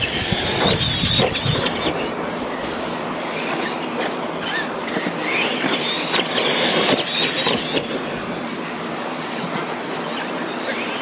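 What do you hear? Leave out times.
Electric radio-controlled monster trucks racing, their motors and gears whining. The whines rise and fall again and again as the trucks accelerate and let off, over a steady rush of noise.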